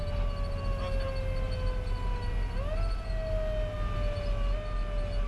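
Federal Q2B mechanical siren winding slowly down in pitch, spun back up quickly about two and a half seconds in, then coasting down again. Underneath is the steady low rumble of the fire engine's diesel and the road, heard from inside the cab.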